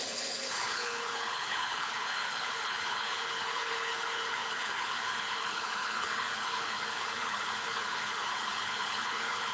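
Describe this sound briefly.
Upright vacuum cleaner running, sucking up a pile of dirt and debris from a rug.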